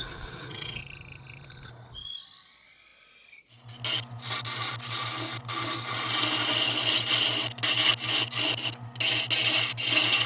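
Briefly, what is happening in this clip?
Wood lathe running with a steady motor hum while a hand-held turning chisel scrapes and cuts a spinning hardwood blank.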